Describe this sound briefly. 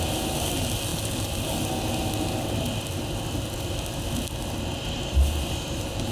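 Deer neck sizzling as it sears on a steel grill grate over a mesquite wood fire, with the fire crackling.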